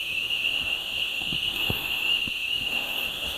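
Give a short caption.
Insects keeping up a steady, shrill, high-pitched drone throughout. Scattered footstep crunches on grit run beneath it.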